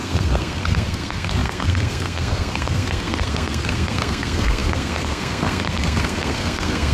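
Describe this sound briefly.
Steady rain hissing, with many sharp, irregular taps of individual drops close by.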